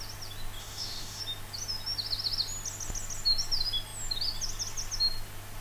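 Small songbirds singing: a run of quick, high chirps and short trilled phrases that stops shortly before the end, over a steady low background hum.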